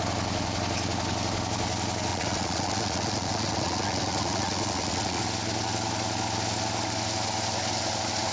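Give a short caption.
Fishing boat's engine running steadily.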